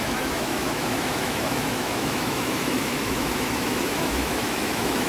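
Large waterfall with a heavy flow, its falling water making a steady, loud rushing roar.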